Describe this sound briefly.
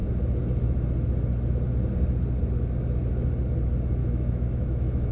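Heavy truck's diesel engine running steadily at cruising speed, heard from inside the cab as an even, low drone mixed with road noise.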